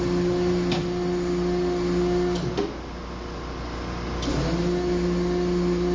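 Electric motor of a battery-powered Zamboni ice resurfacer humming steadily. It cuts out about two and a half seconds in and comes back on about two seconds later, rising briefly in pitch as it spins up. A few sharp clicks fall around the stop and the restart.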